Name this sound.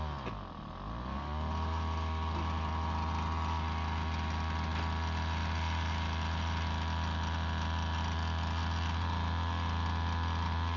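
sprayer engine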